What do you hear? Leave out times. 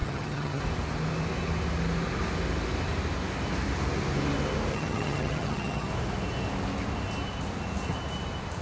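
Loud city street traffic: vehicle engines running and passing, with a strong low rumble.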